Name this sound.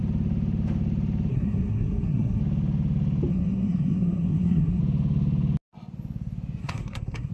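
machinery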